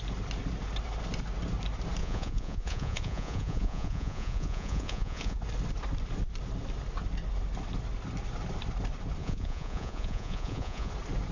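A Mitsubishi Shogun's 3.2 turbodiesel driving slowly along a muddy, rutted bog track, heard from inside the cab: a steady heavy low rumble with scattered clicks and knocks.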